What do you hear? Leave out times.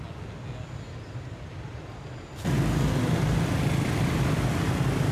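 Road traffic.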